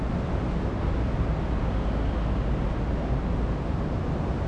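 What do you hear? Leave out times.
Steady wind rushing over the microphone with a deep low rumble.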